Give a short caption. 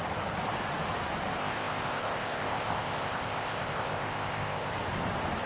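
Steady rush of river water pouring over a lock-and-dam spillway.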